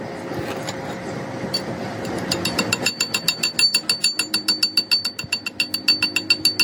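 Hammer striking steel in a quick, even run of about six or seven blows a second, each blow ringing with a metallic tone. It starts about two and a half seconds in, after low, steady workshop noise.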